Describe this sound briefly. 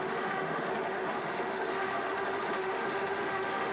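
Large horizontal milling machine running steadily, its spindle turning a face cutter against the flanges of a cast-iron John Deere 8000-series exhaust manifold to machine the mounting surfaces flat.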